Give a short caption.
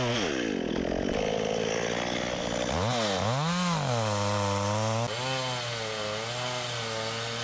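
Stihl two-stroke chainsaw revving.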